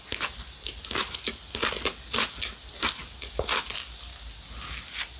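Close-miked chewing and biting of a ricotta club sandwich, with crisp crunches from the bread crust coming irregularly several times a second. The loudest crunches come about one and a half and three and a half seconds in.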